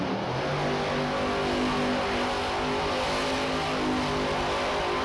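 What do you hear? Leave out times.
Monster truck's supercharged V8 engine revving hard, its pitch stepping up and down, as the truck spins donuts in the dirt.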